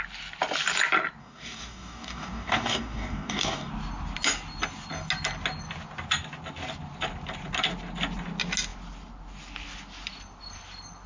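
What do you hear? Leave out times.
Metal parts and tools clinking and knocking on a workbench: a long string of separate sharp knocks and clinks.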